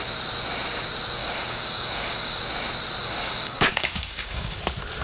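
A compound bow fires with one sharp, loud snap about three and a half seconds in, followed by a flurry of smaller crackles and rustles in dry leaves. Before the shot a steady high-pitched hiss runs and cuts off just before it.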